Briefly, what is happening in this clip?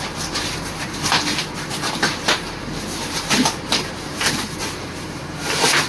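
Immersion survival suit fabric rustling and rubbing as the wearer fumbles with its thick gloves, broken by scattered sharp clicks and taps.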